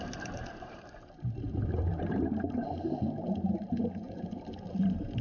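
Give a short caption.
Scuba diver breathing through a regulator underwater.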